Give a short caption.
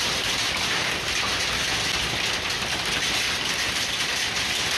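Heavy rain pelting down in a dense crackling hiss.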